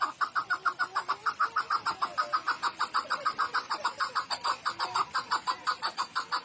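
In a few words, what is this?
chukar partridge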